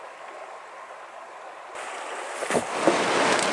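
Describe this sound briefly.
Shallow river running over stones, a steady rush of water.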